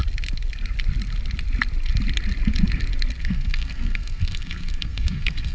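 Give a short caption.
Underwater ambience recorded by a camera in its housing over a coral reef: a steady low rumble, scattered sharp clicks and crackles, and soft low gurgles.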